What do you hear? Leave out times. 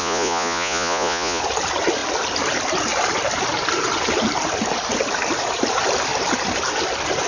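Steady rush of a shallow stream running over rocks, with a few faint clicks.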